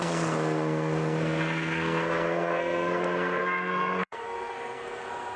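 A race car engine at high revs holds a steady note for about four seconds, then cuts off abruptly at an edit. A second racing engine follows at a slightly higher, steady note.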